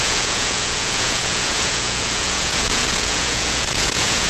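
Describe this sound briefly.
Loud steady hiss with low steady hum tones beneath it, from the FPV plane's flight recording.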